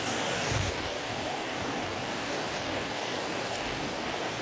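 Heavy rain pouring onto a flooded yard: a steady hiss of drops splashing into standing water. A brief low thump comes just under a second in.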